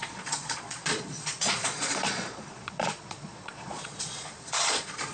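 Irregular small plastic clicks and short scrapes as a plastic pry tool works at the clips of a Lenovo B50-80 laptop's palmrest.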